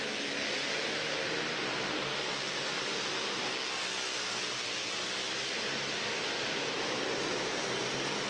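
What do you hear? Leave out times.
A pack of Yamaha Blaster and Raptor race quads running laps, their engines revving up and falling back as they go round the turns, over a constant loud hiss.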